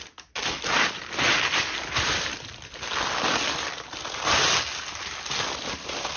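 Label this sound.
paper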